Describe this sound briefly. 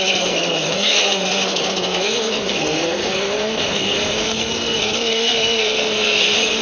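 Go-kart engine heard from on board while lapping a track at speed, its pitch dipping and climbing again and again as the driver lifts off into corners and accelerates out of them.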